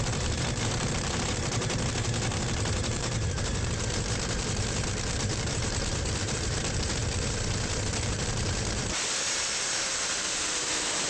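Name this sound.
dragster engine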